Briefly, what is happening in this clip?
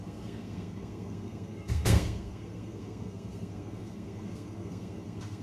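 A steady low machine hum runs throughout.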